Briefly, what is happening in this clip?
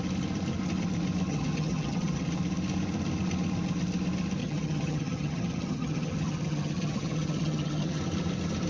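FDM 3D printer running a print.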